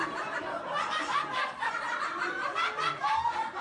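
Audience laughing: many people chuckling and laughing at once.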